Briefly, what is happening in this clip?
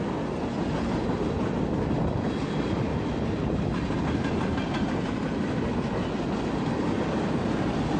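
Freight cars of a Union Pacific train rolling steadily past at close range: a continuous rumble of steel wheels on rail with clickety-clack over the rail joints, and a few brief sharp high sounds from the wheels and couplers.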